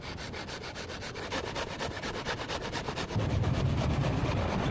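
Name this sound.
hand saw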